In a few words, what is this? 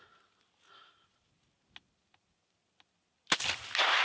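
gunshot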